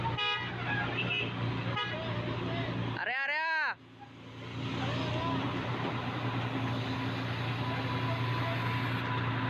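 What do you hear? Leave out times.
Heavy diesel lifting machinery running steadily.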